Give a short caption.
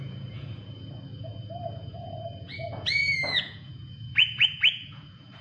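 Caged cucak rante leafbird singing in short bursts.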